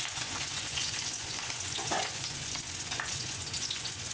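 Oil sizzling and crackling steadily as two potato-stuffed Indian mackerel pan-fry, with a metal spatula shifting the fish in the pan and a few brief louder crackles.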